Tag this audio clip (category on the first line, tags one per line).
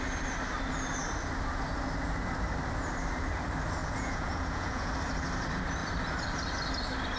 Soundscapes > Nature
data-to-sound
Dendrophone
modified-soundscape
nature
phenological-recording
soundscape